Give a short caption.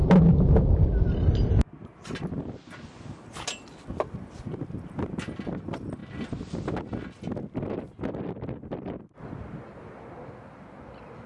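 Wind buffeting the microphone.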